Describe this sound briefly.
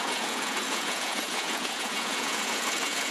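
Small single-cylinder Hongda petrol engine running steadily, belt-driving a bamboo train along the rails, with a fast, rattling beat.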